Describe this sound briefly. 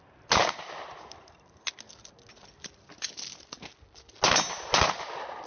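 Handgun fired in quick strings of shots, about twenty in all, each with a short echoing tail.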